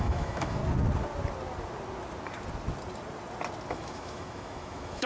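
Tesla Model X powered falcon-wing rear door whirring as it swings upward, with a few faint clicks. Just before the end comes a loud, brief sound that sweeps up in pitch.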